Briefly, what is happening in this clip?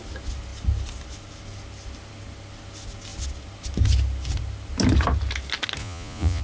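Screwdriver turning the small cover screws of a Walbro chainsaw carburettor, with irregular metal clicks and scrapes and the rustle of work gloves handling the part.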